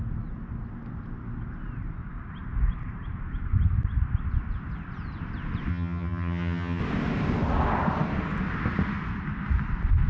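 Small birds chirping in quick repeated high notes, with a rushing noise that swells to a peak and fades over a few seconds in the second half.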